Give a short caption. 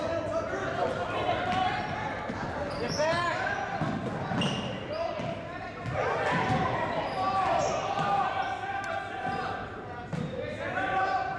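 Basketball bouncing on a hardwood gym floor during play, with shouting voices of players and spectators, echoing in a large gym.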